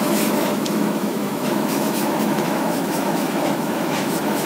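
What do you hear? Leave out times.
Apsara graphite sketch pencil scratching across drawing paper in many short, repeated strokes as lines are drawn and shaded, over a faint steady room hum.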